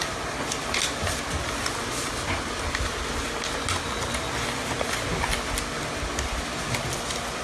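A sheet of paper being folded and creased by hand on a glass-topped table: scattered soft rustles and sharp crackles and taps, the loudest about a second in and near four seconds, over the steady hum of an electric fan.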